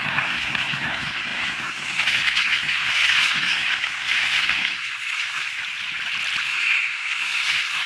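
Choppy sea water washing and splashing in a steady noisy wash that surges and eases every second or so.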